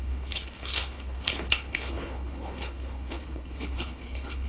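Close-miked chewing of a mouthful of seafood fried rice, with sharp crunches and mouth clicks, densest in the first two seconds and softer after.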